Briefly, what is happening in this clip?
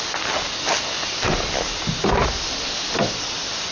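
Suzuki Jimny's driver door being opened and a person climbing in: several separate clunks and knocks.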